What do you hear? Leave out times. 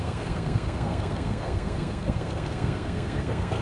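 Boat engine running steadily, heard from aboard a boat moving along a river, with water rushing past and wind on the microphone.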